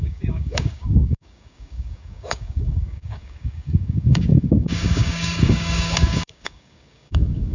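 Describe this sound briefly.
Golf clubs striking balls.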